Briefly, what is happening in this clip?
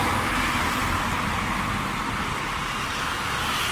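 Steady background road traffic noise, a continuous low rumble and hiss with no distinct events.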